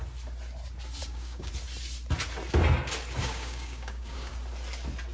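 A few light knocks and one sharper thump about two and a half seconds in, over a steady low hum.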